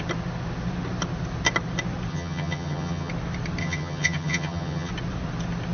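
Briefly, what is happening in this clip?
Scattered light metallic clicks and taps of a socket extension and bolt being worked by hand into an aluminium oil filter housing while the bolt is started.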